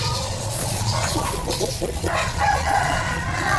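Brahma chickens clucking, with a longer rooster crow about halfway through.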